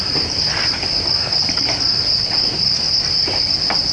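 Insects chirring steadily in a rural field, one continuous high-pitched trill, with a few faint knocks and taps.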